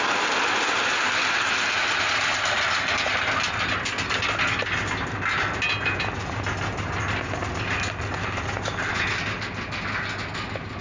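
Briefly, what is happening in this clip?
Stone gorabal polishing machine running, its motor giving a steady hum under a dense rushing rattle of nuts tumbling through it and pouring down the chute.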